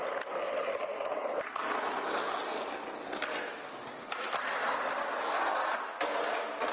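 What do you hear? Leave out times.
Skateboard wheels rolling over rough asphalt in a continuous gritty rumble, broken by repeated sharp clacks of the board popping and landing.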